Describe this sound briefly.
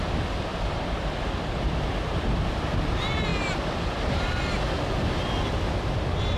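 Sea surf washing over a rocky shoreline, a steady rushing wash, with wind buffeting the microphone.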